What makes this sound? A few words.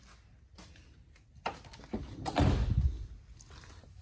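car door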